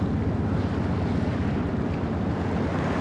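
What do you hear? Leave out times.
Rough sea rushing and breaking around a boat under way, with wind buffeting the microphone and the steady drone of the boat's engine underneath.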